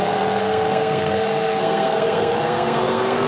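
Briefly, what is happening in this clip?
Several demolition derby cars' engines running and revving together.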